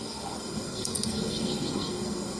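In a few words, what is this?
sandblast gun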